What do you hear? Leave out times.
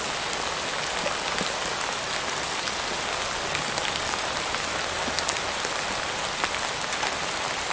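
Steady rain falling, an even hiss with scattered louder drops ticking through it.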